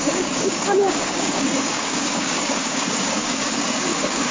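Water rushing steadily down a narrow stone-lined irrigation channel, with one brief, short sound about a second in.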